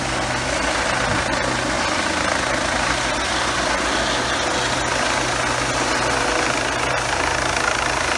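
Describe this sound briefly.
Medical helicopter's rotor and turbine engine running loud and steady as it descends and lands in a field.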